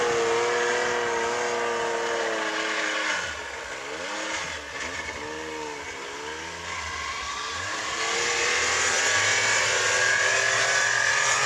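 Snowmobile engine running as the sled rides away, fading and wavering in pitch in the distance. It then grows steadily louder and rises in pitch as the sled comes back at speed.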